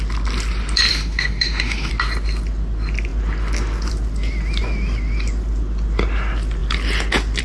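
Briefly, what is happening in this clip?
A person eating scrambled eggs topped with sliced truffle from a ceramic bowl with chopsticks.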